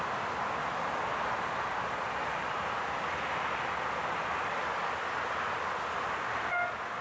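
Steady rolling noise of a train on the line. About six and a half seconds in there is one brief, high, pitched toot.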